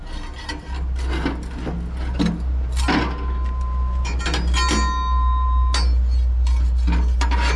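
Repeated scraping and rubbing strokes on a charcoal grill, with two short squeals, one around four seconds in and one near the end, over a steady low rumble.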